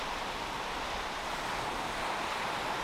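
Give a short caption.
Gentle Caribbean surf washing onto a sand beach.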